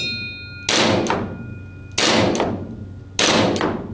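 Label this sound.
airsoft pistol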